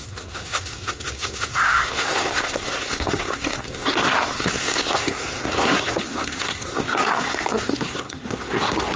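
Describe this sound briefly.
Mutton pieces coated in yogurt and spice paste being mixed by hand, making irregular wet squelching and slapping sounds.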